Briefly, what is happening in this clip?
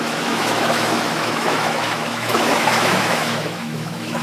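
Sea waves washing in.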